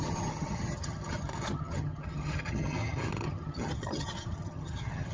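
Pencil scratching and rubbing along a board as a cut line is traced, with a few light clicks and knocks, the sharpest about three and a half seconds in.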